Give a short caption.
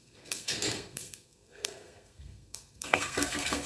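Spiced oil tempering in a kadhai.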